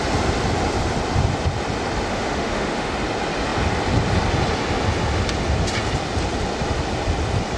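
Sea wind buffeting the microphone in low, gusty rumbles over the steady wash of small waves breaking on the shore.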